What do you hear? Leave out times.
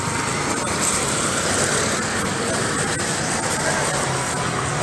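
Steady outdoor background noise with a few faint ticks.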